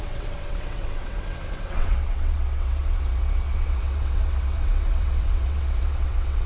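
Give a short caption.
GMC T7500 truck engine running steadily at standstill, heard from inside the cab.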